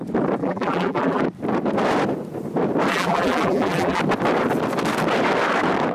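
Loud wind buffeting the microphone in gusts, with a couple of brief dips in the first three seconds.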